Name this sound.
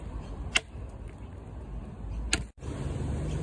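clicks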